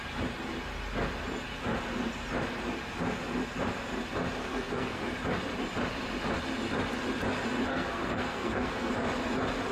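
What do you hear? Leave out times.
J94 'Austerity' 0-6-0 saddle tank steam locomotive pulling away with its train, its exhaust chuffing in an even beat that quickens and grows steadily louder as it approaches.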